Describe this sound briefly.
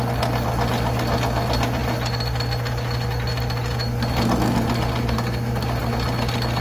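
Atlas metal lathe running steadily under power with a steady hum.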